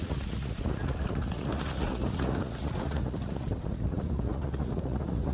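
Heavy wind buffeting on a helmet-mounted action camera's microphone at racing speed, with the irregular thudding of galloping racehorses' hooves mixed into it.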